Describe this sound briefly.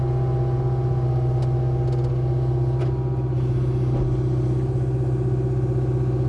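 Diesel engine of a Kubota KX057-4 mini excavator running steadily while its bucket and thumb handle a white oak log round.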